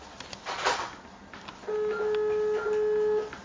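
A single steady telephone signal tone, one flat mid-pitched beep lasting about a second and a half, starts a little after one and a half seconds in. It follows a brief soft rustle about half a second in.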